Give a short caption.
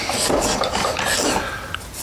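Homemade curved Japanese saya chisel paring across a block of padauk wood.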